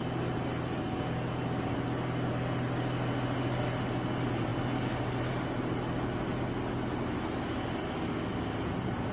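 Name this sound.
car wash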